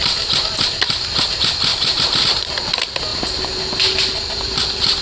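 Scattered sharp snaps of airsoft gunfire and BB hits, irregular, several a second. A steady hum joins about three and a half seconds in.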